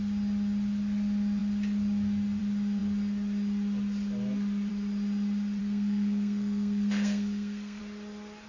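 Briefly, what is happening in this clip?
A steady low hum held at one fixed pitch, with a few faint clicks.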